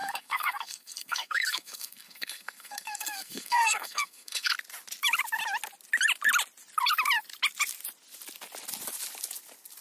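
Footsteps crunching through dry fern fronds and leaf litter, over many short, high, wavering whining calls repeated throughout.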